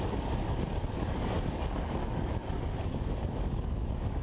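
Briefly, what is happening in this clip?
Go-kart engine at racing speed, heard on board, its note rising and falling slowly as the kart goes through the corners, under a loud steady rumble.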